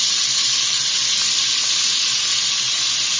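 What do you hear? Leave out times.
Chunks of raw cube steak sizzling steadily as they sear in hot avocado oil and bacon fat, with more chunks laid into the pot.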